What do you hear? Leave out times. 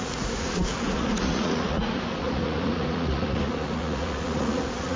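A colony of honeybees buzzing over the open frames of a hive box: a steady, dense hum of many bees, with a few brief taps.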